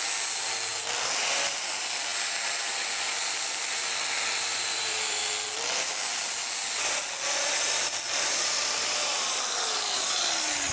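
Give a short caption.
Angle grinder running against a steel flat bar held in a vise, a loud steady shriek whose motor pitch dips and recovers as it is pushed into the metal.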